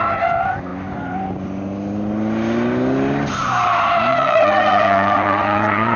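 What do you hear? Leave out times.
Cars being driven hard through tight track corners.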